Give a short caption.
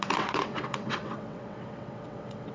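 Metal clinks and clatter of small hex wrenches and an aluminium model engine being handled on a work mat.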